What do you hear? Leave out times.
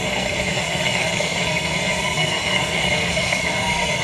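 Steam tank locomotive standing at the platform: a steady hum with several held tones.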